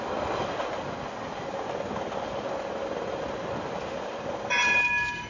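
Passenger train running, heard from inside the carriage: a steady rumbling ride noise. Near the end a brief high tone at several pitches sounds for about a second.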